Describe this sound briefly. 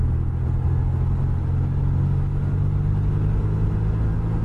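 Norton motorcycle engine running under way, heard from the rider's seat with steady wind and road noise.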